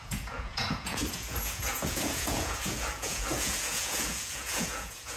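A golden retriever's claws clicking and tapping irregularly on a hardwood floor as it moves about, with plastic parcel bags rustling.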